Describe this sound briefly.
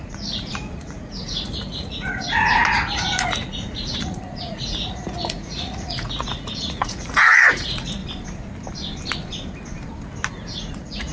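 A flock of house crows feeding on grain.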